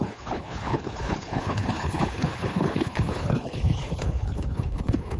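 Horses' hooves cantering, first splashing through a shallow water jump, then striking firm ground a few seconds in.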